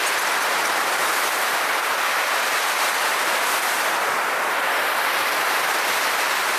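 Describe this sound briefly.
Ocean surf breaking on a sandy beach: a steady rush of noise with no single wave crash standing out.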